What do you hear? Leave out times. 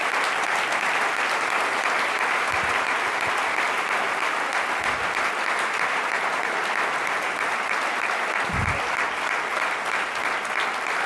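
Audience applauding steadily.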